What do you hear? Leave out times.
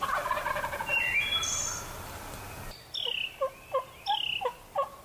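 Wild turkey gobblers gobbling from the roost, several rattling gobbles. Between them comes a run of about a dozen short, evenly spaced calls.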